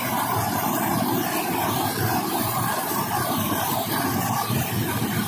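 Steady rush of a shallow stream flowing over rocks, with a small cascade running into it.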